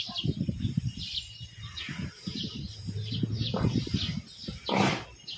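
Small birds chirping over and over, with irregular low rumbling and knocking underneath. About five seconds in comes a short, loud rush of noise.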